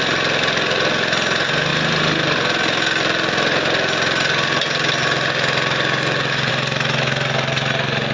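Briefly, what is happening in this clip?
Small scooter engine being pull-started.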